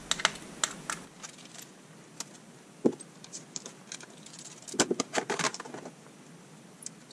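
Small metal clicks and taps as leftover screws are backed out of the perch platform with a precision screwdriver and handled, with a single knock about two and a half seconds in and a quick run of clicks about four and a half seconds in, as the screwdriver and loose hardware are set down.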